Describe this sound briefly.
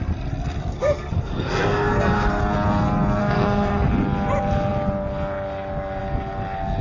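Katana radio-controlled aerobatic model plane's motor running in flight.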